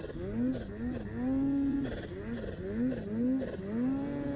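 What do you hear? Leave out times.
Snowmobile engine revved over and over as the rider blips the throttle riding through deep powder.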